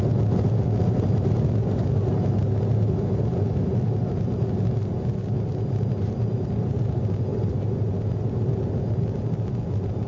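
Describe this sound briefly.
Jet airliner cabin noise while the aircraft rolls along the runway: a steady rumble of engines and wheels under a faint steady hum, slowly getting quieter.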